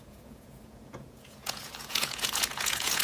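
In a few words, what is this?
plastic bag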